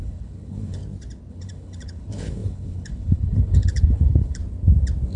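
Hummingbirds giving short, high chip notes, many in quick pairs and little runs, over a low rumble that swells and fades and is the loudest sound.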